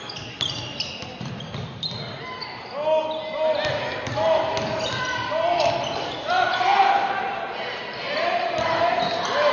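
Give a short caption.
Basketball dribbling on a hardwood gym floor during live play, with voices calling out across a large gym.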